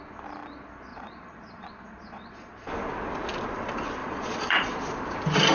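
Metal clicks and knocks from a hinged metal incense cone mold being handled and pressed. One sharp click comes about four and a half seconds in, then a short cluster of knocks just before the end.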